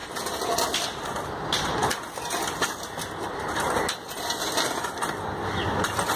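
Pickaxe striking hard, dry soil, with a blow every second or two followed by the crunch of loosened dirt and grit.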